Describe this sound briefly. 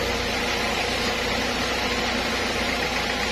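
Band sawmill running steadily, a constant even machine hum with a few held tones and no let-up, while teak is milled on it.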